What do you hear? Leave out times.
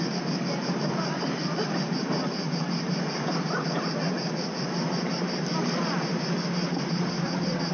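A chorus of cicadas buzzing in steady, even pulses, over a low steady hum and faint scattered voices of people on the beach.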